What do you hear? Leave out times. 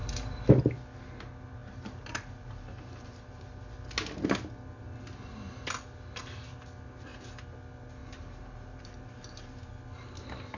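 Scattered small clicks and knocks of tools and parts being handled on a workbench during soldering, over a steady electrical hum.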